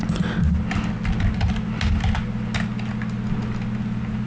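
Typing on a computer keyboard: a run of irregular key clicks as a word is entered into a search box, thinning out after about two and a half seconds, over a low steady hum.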